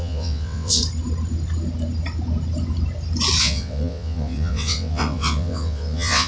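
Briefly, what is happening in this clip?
Handling noises: scattered rustles, scrapes and clicks as small objects and a plastic package are moved about in the hands, over a steady low hum.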